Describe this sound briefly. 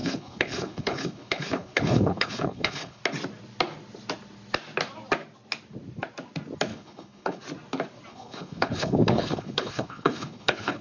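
Pieces of wood handled on a wooden workbench: boards and blocks set down, slid and knocked together, giving scattered knocks and clicks with some scraping, in uneven clusters.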